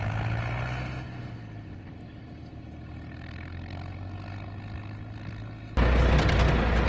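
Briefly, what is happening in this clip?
International 844S tractor's engine running as it drives along the road towing a harrow.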